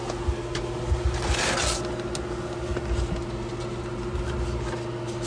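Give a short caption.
Paper towels rustling and being crumpled, with a few sharp clicks, over a steady low hum.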